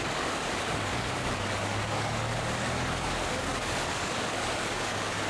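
Muddy floodwater, swollen by excess water released from a dam, rushing past in a loud, steady rush of noise.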